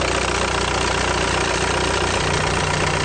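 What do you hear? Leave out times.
Ford Galaxy's 1.9 TDI (AHU) four-cylinder turbodiesel engine running.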